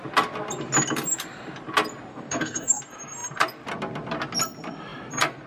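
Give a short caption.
Hand-cranked souvenir penny press being turned, its mechanism giving a run of irregular metallic clicks and clunks with short high squeaks as the rollers press the penny.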